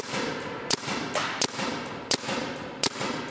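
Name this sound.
paintball marker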